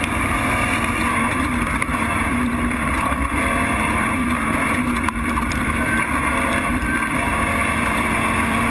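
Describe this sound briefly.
Race truck's engine running hard and steady at speed on a dirt track, with wind and road noise, picked up by a camera mounted on the hood.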